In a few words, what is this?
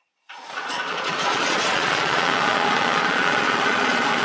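tractor engine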